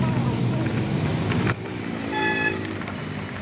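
A Kia Sonet SUV's engine running in a low steady hum as it moves off, then a short single horn toot about two and a half seconds in.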